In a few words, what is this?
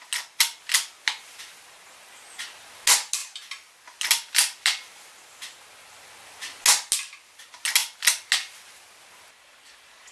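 air rifle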